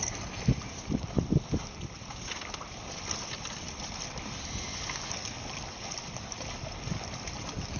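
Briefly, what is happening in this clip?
Wind noise on the microphone, a low, uneven rush that rises and falls in gusts.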